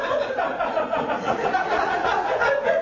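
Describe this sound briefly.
Comedy club audience laughing, a dense, steady wash of many people chuckling and laughing together at a punchline.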